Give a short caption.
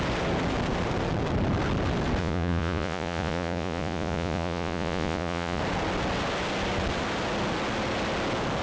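Racing kart's engine heard from an onboard camera at speed, largely buried under loud wind noise on the microphone.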